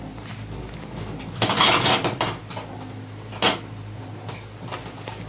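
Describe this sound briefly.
Gondola cabin riding along its cable, heard from inside.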